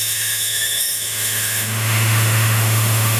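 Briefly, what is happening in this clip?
Braher Medoc table saw running with a steady motor hum while its blade cuts through fish.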